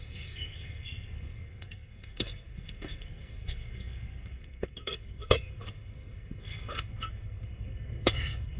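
A metal spatula clinking and scraping against a pan as whole cumin seeds are dry-roasted. The clinks come at scattered moments, the sharpest about halfway through and two more near the end, over a low steady hum.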